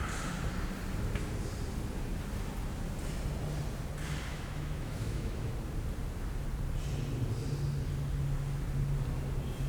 Limburg an der Lahn, Deutschland - inside cathedral ambience
ambience late Sunday afternoon, inside the cathedral (Limburger Dom)
(Sony PCM D50, DPA4060)